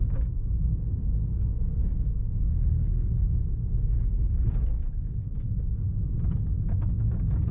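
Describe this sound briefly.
Car driving along a gravel rally stage road: a steady low rumble of tyre and road noise, with frequent short sharp ticks and knocks.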